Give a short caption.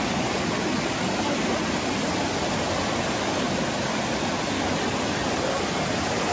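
River water rushing steadily, an even, unbroken wash of noise.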